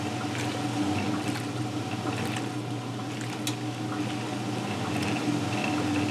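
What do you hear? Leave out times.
Vintage Sears Kenmore belt-drive top-load washing machine in its wash agitation: water and a load of work pants churn and slosh in the tub over the steady hum of the motor and drive.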